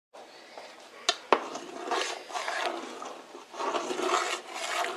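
Metal ladle stirring and scraping through a large metal pot of boiling water as ground lentil paste is mixed in, with two sharp knocks against the pot about a second in.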